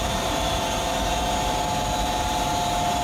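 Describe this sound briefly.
Automatic rollover car wash machine running: a steady rushing, whirring noise with a constant motor whine.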